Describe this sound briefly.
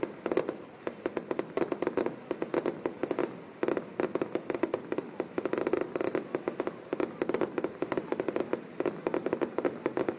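Fireworks display: a dense, rapid run of bangs and crackling from bursting shells.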